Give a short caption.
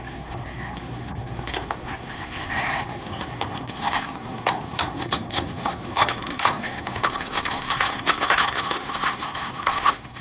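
A small cardboard toy box being handled and opened, and a plastic slinky pulled out.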